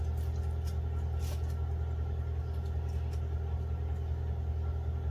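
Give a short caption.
A steady low mechanical hum, unchanging throughout.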